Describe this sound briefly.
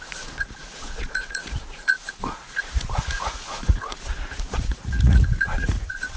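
Hunting dogs barking and yelping in short bursts over a bell on a hunting dog's collar ringing almost without pause as the dog runs through the grass.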